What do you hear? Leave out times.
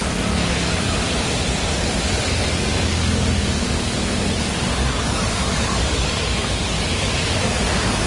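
Steady noise of a flooded street: running floodwater with vehicles passing through it.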